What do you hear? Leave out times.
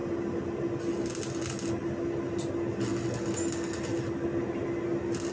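Stick (arc) welding.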